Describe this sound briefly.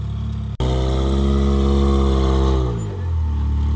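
Rock crawler buggy's engine revving up and down in repeated swings of pitch as it climbs over rock ledges, with a few abrupt breaks in the sound.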